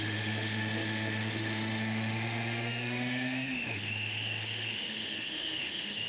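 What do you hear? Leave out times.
Honda VFR1200's V4 engine running at track speed, heard from an onboard camera with heavy wind rush over the microphone.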